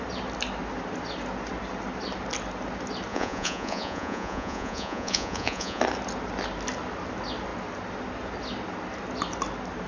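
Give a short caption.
Close-miked chewing and mouth sounds of a person eating chicken curry and rice by hand: scattered short wet clicks and smacks over a steady background hum.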